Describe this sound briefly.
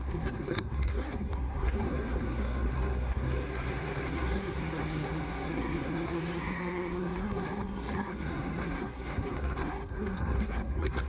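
XY 1100R buggy's engine running hard, its revs rising and falling continuously as it races along a dirt trail. It is heard onboard over a heavy low rumble of wind and bumps from the rough track.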